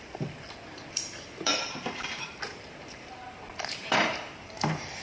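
Metal spoon clinking and scraping against a ceramic plate during a meal: about five sharp, irregularly spaced clinks, each with a short ring, the loudest about a third of the way in and again past the middle.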